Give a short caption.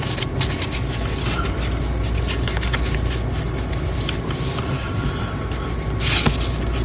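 Cardboard 1987 Topps baseball cards being thumbed through by hand: soft sliding and scraping of card on card.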